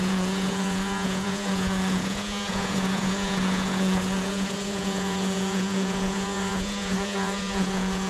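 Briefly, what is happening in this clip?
Makita cordless string trimmer spinning at a steady high whine while edging grass along a concrete path edge.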